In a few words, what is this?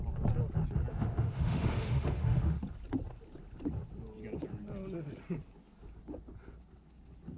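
fish splashing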